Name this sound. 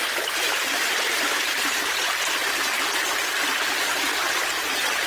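stream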